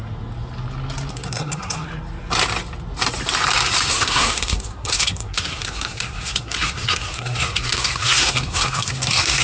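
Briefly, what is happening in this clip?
Food wrappers and packets crinkling and tearing in bursts, with crunchy chewing of fast food, over a steady low hum inside a car.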